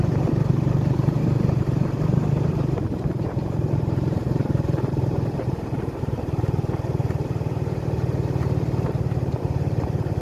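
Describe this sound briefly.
Motorcycle engine running steadily while the bike is ridden along the road.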